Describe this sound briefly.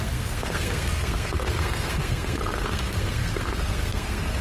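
A crowd of cats eating cooked rice off a metal tray: crackly chewing with scattered sharp clicks.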